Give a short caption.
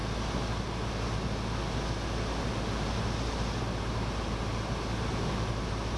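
Piston engine and propeller of a light single-engine airplane droning steadily in flight, heard inside the cockpit as a loud, even low hum under a rushing noise.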